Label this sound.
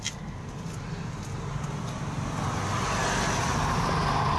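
road traffic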